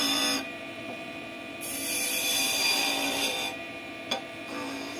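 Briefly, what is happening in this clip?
A chisel scraping and cutting a piece of wood spinning on a wood lathe, over the lathe's steady running.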